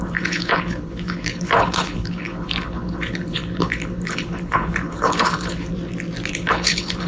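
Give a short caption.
Several cats chewing and crunching a grilled fish with its bones, a dense run of irregular close-up crunches and smacks.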